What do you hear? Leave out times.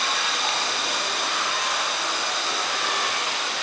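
Steady rumble of a roller coaster train running on its steel track.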